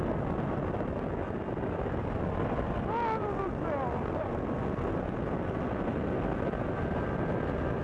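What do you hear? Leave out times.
Honda Hornet 600 inline-four engine running at steady road speed, heard from the rider's seat under heavy wind rush on the microphone.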